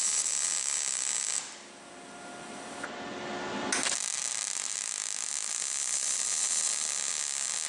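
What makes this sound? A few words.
MIG welder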